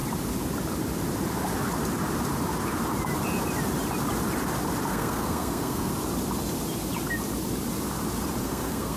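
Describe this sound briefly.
Steady rushing outdoor noise of distant traffic and wind across open rice fields, with a few brief, thin bird chirps scattered through it.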